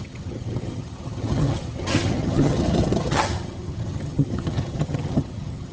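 Soft footsteps with light handling noise: a cluster of muffled steps and rustles in the middle, then a few small sharp knocks.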